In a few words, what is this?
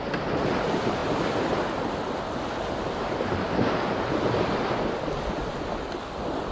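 waves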